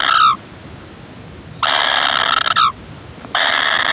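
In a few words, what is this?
kingfisher chick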